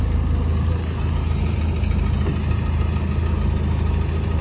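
Renault Duster SUV's engine running as the car rolls slowly by, a steady low rumble.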